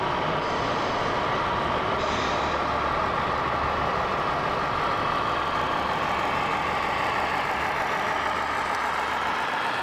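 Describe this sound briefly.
Radio-controlled Liebherr 946 model excavator working, a steady high whine over a noisy hall background. After a cut, a radio-controlled tipper truck's engine sound running.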